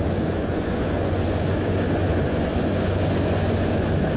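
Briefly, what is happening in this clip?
Boat engine running with a steady low hum, over the rush of water and wind buffeting the microphone.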